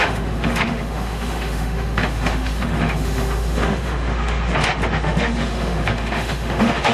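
Doosan wheeled excavator's diesel engine running under load while its steel bucket digs and dumps rocky soil, with stones clattering and knocking against the bucket and the pile throughout.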